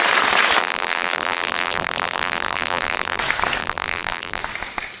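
Audience applauding, a steady patter of many hands that thins out and fades near the end.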